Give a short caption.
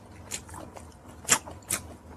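Close-miked chewing of a mouthful of pizza: an irregular string of crunches and wet mouth clicks.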